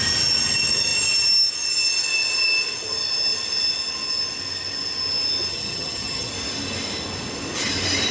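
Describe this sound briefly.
Freight train rolling past, its wheels squealing on the rail with several high, steady tones over the running noise.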